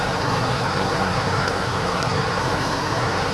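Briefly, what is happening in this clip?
Steady electrical hum with a constant mid-pitched whine over low buzzing tones, and a few faint clicks.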